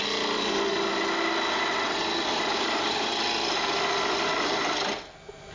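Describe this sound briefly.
Turning tool cutting into a wooden waste block spinning on a wood lathe, a steady dense scraping as the block is shaped into a jam chuck.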